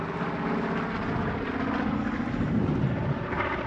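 de Havilland Canada DHC-4 Caribou flying past overhead: its two Pratt & Whitney R-2000 Twin Wasp radial engines and propellers make a steady, deep, many-toned drone. It grows louder towards about three seconds in, where the pitch dips as the aircraft passes.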